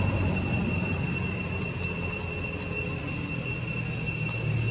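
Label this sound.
insect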